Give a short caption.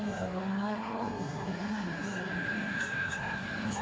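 Drift cars sliding: engines revving up and down hard, with tyres squealing and skidding under wheelspin.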